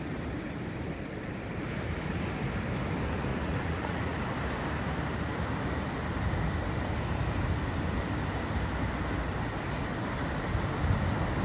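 Sea surf washing steadily onto a pebble shore, with a few light wind buffets on the microphone near the end.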